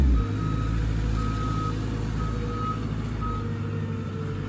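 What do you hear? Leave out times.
A loader's engine working, its pitch dropping and rising again a couple of times as it is throttled up and down.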